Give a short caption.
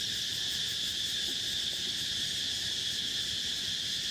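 Jungle insects in a really loud, unbroken chorus: several high, steady buzzing trills at different pitches layered into one constant drone.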